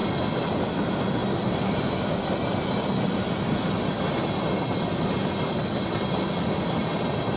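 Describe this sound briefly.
Freight train of covered hopper cars rolling steadily through a grade crossing, with the continuous rumble and rattle of the wheels on the rails. The crossing bell rings steadily over it.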